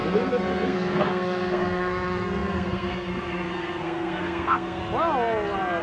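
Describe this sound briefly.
Radio-control model airplane's small glow engine running in flight, a steady high drone whose pitch slides gradually down and jumps back up a few times as the plane flies its passes.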